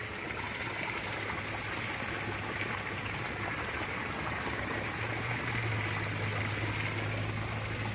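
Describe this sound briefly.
Small garden pond waterfall: water spilling in thin sheets over a stone ledge and splashing into the pond below, a steady even rush of falling water.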